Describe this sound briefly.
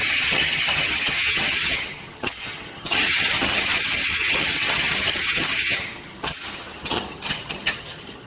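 SW-S900 automatic stretch-film soap wrapping machine working in cycles.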